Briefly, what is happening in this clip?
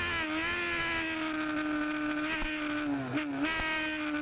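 Honda CBR600RR's inline-four engine at high revs, heard from the bike itself on track.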